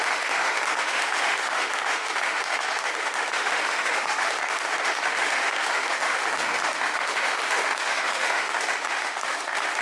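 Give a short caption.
Audience applauding steadily, with a few high whistles rising above the clapping in the first two-thirds.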